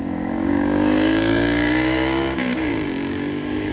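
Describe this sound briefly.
A road vehicle's engine revving up as it accelerates.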